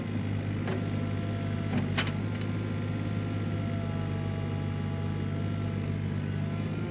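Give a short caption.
Doosan DX27z mini excavator's diesel engine running steadily while the machine digs and pushes soil, its note shifting now and then as it takes load. Several sharp knocks are heard during the work.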